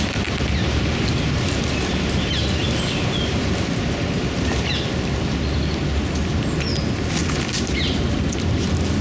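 Outdoor park ambience: a steady low rumble with scattered short bird chirps, and a few sharp clicks in the first second.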